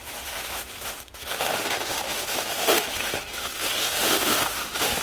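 Thin translucent wrapping crinkling and rustling as hands unfold it, irregular and growing louder about a second in.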